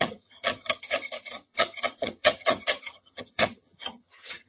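Wood chisel paring into the end of a clamped board: a quick run of short, irregular scraping cuts, several a second, as it shaves waste down towards the scribe line.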